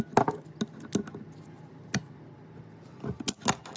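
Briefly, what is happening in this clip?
Metal parts of an old rusty hand drill clinking and tapping as they are handled, in irregular clusters of sharp clicks.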